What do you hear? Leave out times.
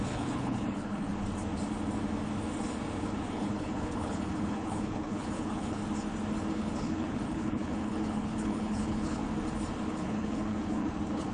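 Steady engine drone and tyre and road noise inside a car cruising at highway speed.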